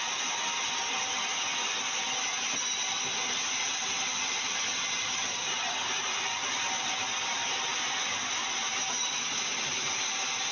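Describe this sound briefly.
Large stationary vertical band saw ripping a long mahogany board, a steady loud hiss of the blade cutting through the wood, strongest in the high range, with the mill's machinery running underneath.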